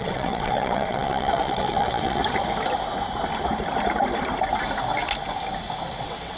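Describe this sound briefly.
Muffled underwater rushing heard through a camera's waterproof housing, steady throughout.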